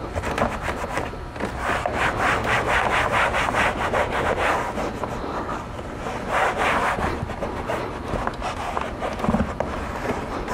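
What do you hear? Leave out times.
Shop towel rubbing over engine-bay plastic, spreading dressing.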